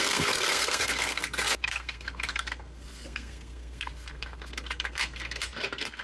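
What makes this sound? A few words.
parchment paper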